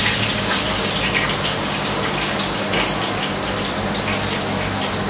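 Oil sizzling steadily in a frying pan as a Moroccan flatbread (rghaifa) fries, with a few faint clicks of the spatula turning it.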